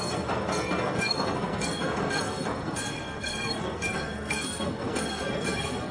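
Level crossing warning bell ringing about twice a second over the continuous rumble of a TGV trainset rolling across the crossing, wheels clacking over the rail joints.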